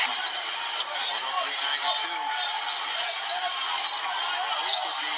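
Steady crowd noise in a basketball arena, with a ball bouncing on the court and voices mixed in underneath.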